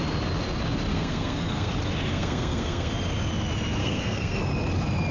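Test Track ride vehicle running at speed on the outdoor loop: a steady rush of wind and tyre noise, with the electric drive's whine sliding steadily down in pitch as the car slows.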